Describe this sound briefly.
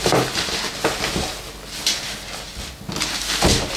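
Rustling and swishing of a soft fabric rod case being handled and shifted on a cardboard box, with a few dull knocks against the box.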